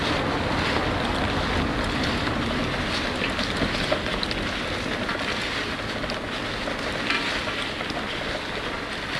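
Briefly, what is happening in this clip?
Wind buffeting a phone's microphone over the steady rolling noise of riding along a brick-paved street.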